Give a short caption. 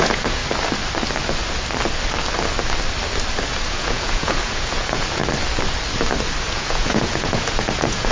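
Steady rain with many large, irregular drops striking a surface close by, a dense patter of sharp ticks over a constant hiss.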